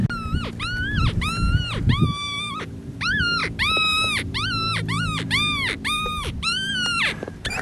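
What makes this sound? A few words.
predator call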